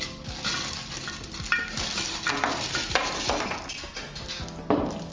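Twist-wrapped hard candies poured from a glass bowl into a glass clip-top jar: wrappers crinkling and candies clattering against the glass in a continuous rattling pour, with a louder clatter about four and a half seconds in.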